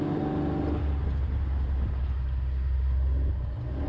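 Kawasaki Mule Pro FXR side-by-side driving along a gravel wash: its engine runs with a steady low drone that grows louder from about a second in and eases near the end, over rough tyre noise on gravel.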